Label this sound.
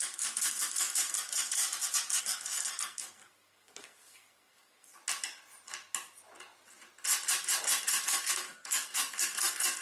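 screws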